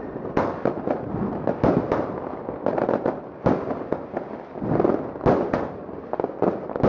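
A Lesli Pamela consumer firework firing a rapid series of aerial shots: sharp bangs about one or two a second, with a rough hiss between them as the bursts open overhead.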